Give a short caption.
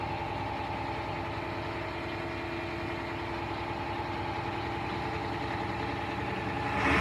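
Scania 93M truck's 280 hp turbo-intercooled diesel engine, a 9-litre inline six, running steadily just after a start.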